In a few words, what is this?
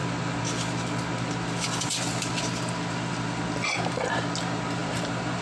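food peeling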